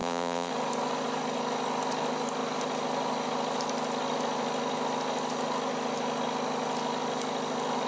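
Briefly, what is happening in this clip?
Milling machine running a face-mill cutter through a steel block: a steady mechanical hum from the machine's drive with the even hiss and chatter of the cutter taking metal off.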